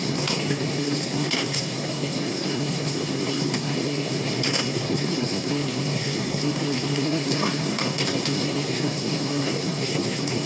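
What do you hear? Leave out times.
Longline hauler and boat machinery running with a steady hum, with scattered sharp clicks and knocks as the line comes aboard.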